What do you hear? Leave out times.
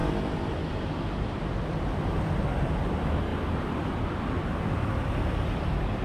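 Busy city road traffic, mostly motor scooters with a few cars, running as a steady stream of engine and tyre noise. Several single vehicles swell up and fade as they pass close.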